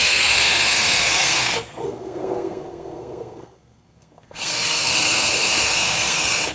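Sub-ohm Tidal wire coil (about 0.11 ohm) in a CLT3 tank firing at 72 watts while air is drawn through it: two loud, steady hissing draws of about two seconds each. Between them comes a softer breathy exhale of vapour.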